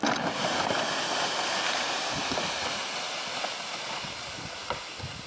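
Red plastic sled sliding down a snowy slope, a steady hissing scrape on the snow that fades as it moves away, with a few sharp clicks.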